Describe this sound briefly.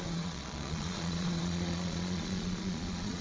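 Turbocharged Honda D16Y7 1.6-litre SOHC non-VTEC four-cylinder, heard from inside the cabin, accelerating hard at full throttle on about 16 psi of boost. The revs climb through the gears.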